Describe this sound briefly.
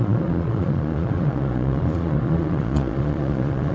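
A car driving, heard from inside: a steady low rumble of engine and road noise.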